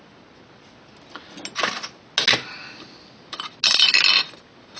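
Small metal hand tools clinking and clattering as they are set down on a workbench: a soft scrape, then one sharp clink about halfway through, and a short rattle of metal near the end.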